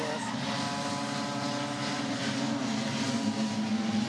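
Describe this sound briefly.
Engines of several racing saloon cars running past together on a circuit, their overlapping notes rising and falling in pitch, over a steady low drone.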